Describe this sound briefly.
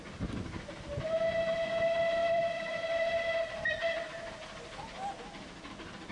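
Southern Railway 'Merchant Navy' class steam locomotive No. 35028 'Clan Line' approaching at speed, its sound growing louder.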